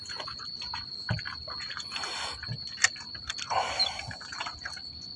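Small water sounds against a boat hull, with scattered light clicks and a brief hiss, over a steady high-pitched whine.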